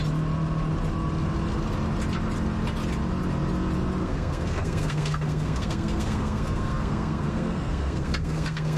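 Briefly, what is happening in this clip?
Opel Rallye Kadett's engine running hard under full load, its pitch climbing and dropping with gear changes, heard from inside the cabin. Loose gravel cracks and rattles against the underbody.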